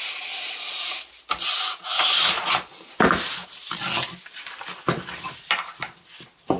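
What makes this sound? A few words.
scissors cutting paper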